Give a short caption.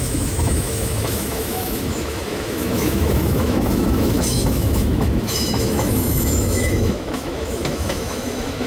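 Passenger carriage of a Thai ordinary train running on the rails, heard through an open window.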